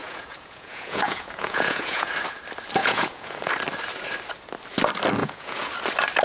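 Split firewood being picked up off the snow and stacked into an armload: about four sharp wooden knocks as the pieces clunk together, with shuffling and crunching steps in snow between them.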